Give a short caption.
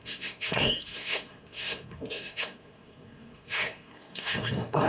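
A carrot being cut into thin strips with a handheld julienne peeler: a run of short, quick rasping strokes.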